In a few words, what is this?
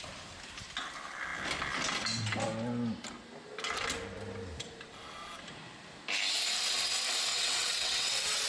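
angle grinder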